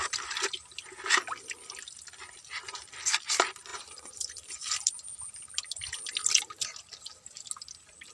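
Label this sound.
mud splashing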